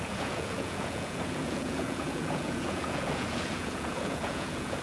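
Wind buffeting the microphone over rushing, splashing water as racing sailing dinghies drive through a choppy sea in a strong breeze. It makes a steady, unbroken noisy wash.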